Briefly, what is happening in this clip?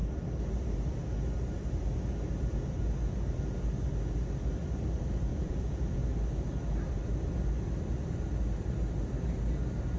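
Steady drone of an airplane cabin in flight, engine and air noise with a low rumble and faint steady hums, unchanging throughout.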